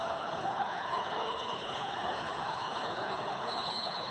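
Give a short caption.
Youth basketball game in a large, echoing hall: basketballs bouncing on the court over a steady din of voices from players and spectators, with short high-pitched tones now and then.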